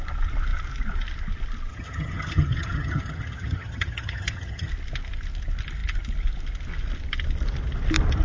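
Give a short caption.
Underwater ambience picked up by a submerged camera.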